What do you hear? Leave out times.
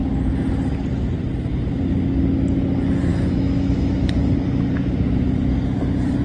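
A steady, low mechanical hum of constant pitch.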